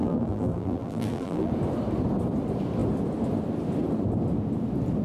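Steady rain: a loud, even low rumble of noise that does not let up.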